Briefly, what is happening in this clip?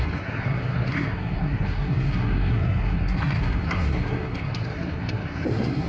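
Minibus engine running and the body rattling as it drives, heard from inside the cabin, with a few sharp clicks and knocks.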